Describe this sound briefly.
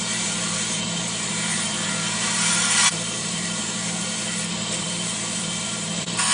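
Wood lathe motor humming steadily at low speed while a hand-held turning tool cuts the outside of a spinning chokecherry goblet, the wood hissing against the edge.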